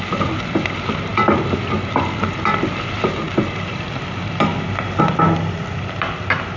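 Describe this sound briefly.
Chopped onion and garlic sizzling in hot olive oil in a stainless steel pot, starting suddenly as they drop into the oil. A wooden spoon stirs them, knocking and scraping against the pot many times.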